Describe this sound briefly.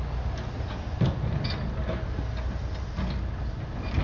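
Diesel engines of a John Deere 245G track excavator and a John Deere 300D articulated dump truck running steadily.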